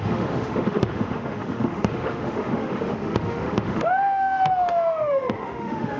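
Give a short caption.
Fireworks display: a dense crackle of aerial shells bursting, laced with sharp cracks and pops.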